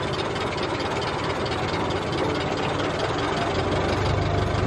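1914 Ford Model T's four-cylinder side-valve engine running steadily as the car drives along, heard from a seat inside the open car.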